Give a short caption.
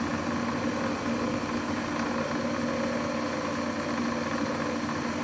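Warco lathe running steadily, its headstock spinning a centre drill that is fed very gently into a metal workpiece, a constant machine hum with no change in pitch.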